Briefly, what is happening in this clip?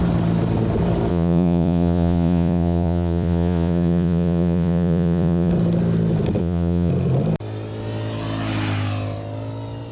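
Ducati motorcycle engine heard from on board, running under steady throttle at speed, its note holding nearly level with small rises and dips.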